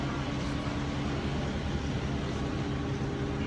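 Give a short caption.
Engine noise heard inside a moving city bus: a steady drone with several held low tones.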